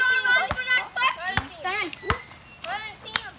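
Children shouting and laughing during a basketball game, with a ball thudding on the hard court several times, the loudest thud about two seconds in.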